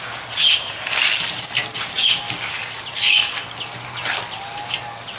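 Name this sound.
leaf kneading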